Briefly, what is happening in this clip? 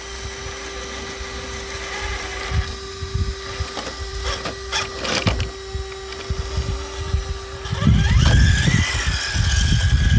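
Traxxas TRX-4 Sport RC crawler's electric motor and drivetrain whining steadily as it creeps over a rock.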